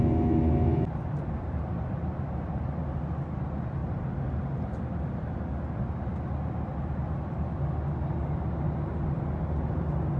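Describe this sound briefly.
Airliner cabin noise in flight: the steady roar of jet engines and airflow.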